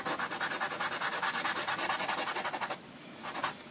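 Fine 320-grit sandpaper rubbed over a paper book page in quick, even back-and-forth strokes, about seven a second, delicately sanding at a dark stain. The sanding stops about three seconds in, and one short rub follows.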